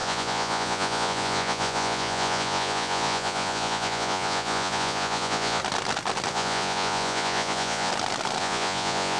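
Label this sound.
race car engine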